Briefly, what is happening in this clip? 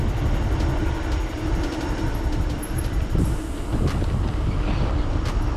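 Steady rumble of wind on the microphone and tyre noise from a mountain bike on the move.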